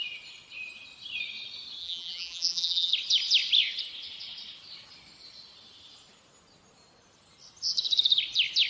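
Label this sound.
songbird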